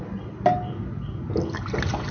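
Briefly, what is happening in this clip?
Water being poured into a hot-and-cold ozone steamer's water tank.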